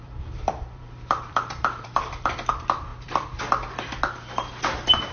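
A dog's teeth clicking and crunching on carrot pieces as it snaps them from a hand and chews: a quick series of sharp clicks, about three or four a second, starting about half a second in.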